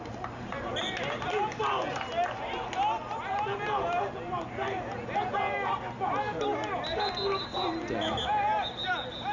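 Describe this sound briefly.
Indistinct shouting and calling from players and people on the sideline during an outdoor football game, voices overlapping throughout.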